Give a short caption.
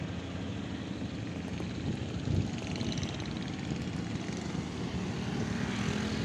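Steady wind rush and engine rumble from riding a motorcycle.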